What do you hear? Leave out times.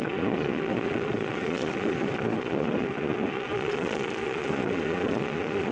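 Zero 10x electric scooter riding along a concrete path: a steady motor whine over continuous tyre and wind noise.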